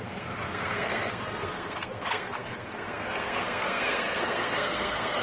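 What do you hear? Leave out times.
Remote-control toy car's small electric motor whirring as it drives across a tile floor, with a few sharp clicks along the way.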